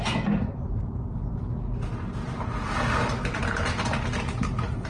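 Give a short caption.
Popcorn kernels going into the hot, oiled metal kettle of a small popcorn machine: a patter of small clicks and rattles.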